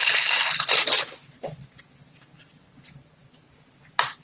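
Wrapper of an Upper Deck hockey card pack crinkling and tearing as it is opened, for about the first second, followed by a faint tap or two as the cards are handled.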